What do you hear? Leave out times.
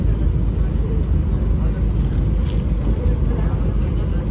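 Metro train running, a loud steady low rumble heard from inside a crowded carriage, with passengers' voices over it.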